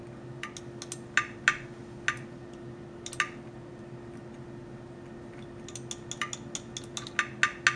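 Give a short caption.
Glass stirring rod clinking irregularly against the inside of a glass graduated cylinder in bursts of taps, while stirring aloe vera gel into ethanol solution to dissolve it.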